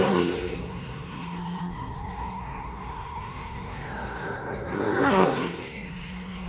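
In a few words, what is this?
model airplane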